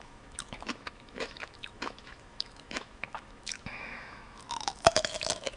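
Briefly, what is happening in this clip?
A person chewing crunchy food close to the microphone.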